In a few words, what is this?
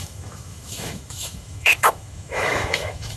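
bull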